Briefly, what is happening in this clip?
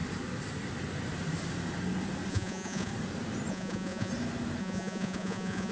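Trenitalia E444R electric locomotive pulling an Intercity train out of the station, its motors humming with a slowly rising tone over the rumble of wheels on rail as it gathers speed.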